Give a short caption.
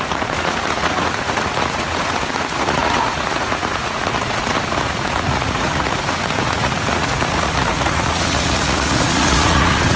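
Heavy rain falling steadily on a flooded street.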